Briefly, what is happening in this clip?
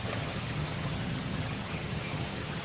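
Insects shrilling outdoors.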